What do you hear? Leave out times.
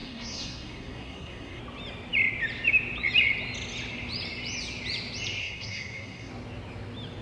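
Songbirds singing.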